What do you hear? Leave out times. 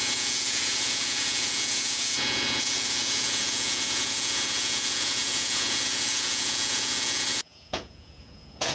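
Motor-driven cloth buffing wheel running steadily in two long stretches while an aluminium saw housing is polished on it. Between the stretches come sharp clicks and knocks of metal parts being handled.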